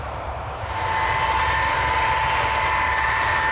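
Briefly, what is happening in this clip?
Tupolev Tu-154M's Soloviev D-30KU-154 turbofan engines running at low power as the jet rolls on the ground.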